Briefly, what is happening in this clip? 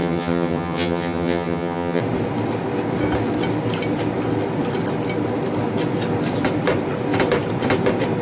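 Close-up eating sounds: chewing raw lettuce leaves with fried fish and rice, with small clicks and taps scattered through as fingers pick food from the plate, over a steady hum.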